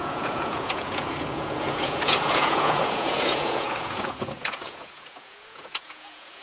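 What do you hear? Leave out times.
Dashcam audio from inside a car moving fast on a wet road: steady road and engine noise.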